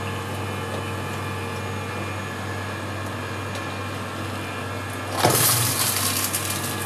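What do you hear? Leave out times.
Fried urad dal fritters being dropped into salted water in a steel bowl.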